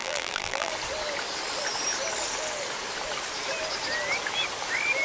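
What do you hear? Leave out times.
Shallow river stream trickling over rocks, a steady rushing wash, with scattered short high chirps.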